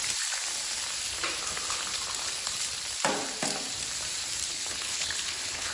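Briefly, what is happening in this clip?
Eggs frying on a hot Blackstone flat-top griddle.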